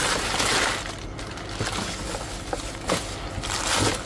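Crumpled plastic packing bags rustling and crinkling as they are handled and lifted out of a cardboard box, loudest in the first second, with a couple of light knocks later on.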